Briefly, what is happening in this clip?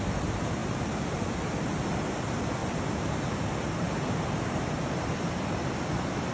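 Swollen mountain river rushing through white-water rapids over boulders: a loud, steady rush of water.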